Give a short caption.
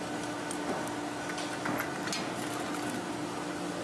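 Scattered light clicks and metallic taps as Cleco fasteners are set with Cleco pliers into aluminium wing-spar parts and the parts are handled. Under them runs a steady background hum.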